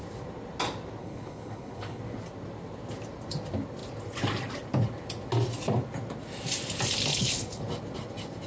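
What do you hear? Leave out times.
Kitchen food-preparation noises: scattered knocks and clinks of dishes and utensils on the counter.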